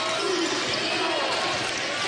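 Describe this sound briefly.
Arena sound of a college basketball game in play: a steady crowd murmur with a basketball bouncing on the court.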